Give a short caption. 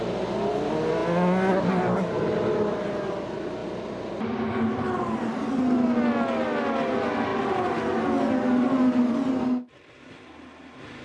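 IndyCar race cars' 2.2-litre twin-turbo V6 engines running through pit lane, several cars at once, their notes rising and falling as they pull away and pass.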